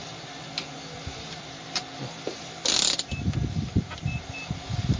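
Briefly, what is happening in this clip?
Multimeter probes being handled and tapped against an inverter's output terminals in a check for a shorted output.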